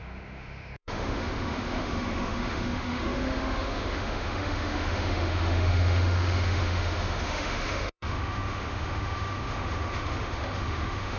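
Fire truck engine running steadily with a low hum that swells for a couple of seconds in the middle, over a hiss of fireground noise. The sound cuts out for an instant twice.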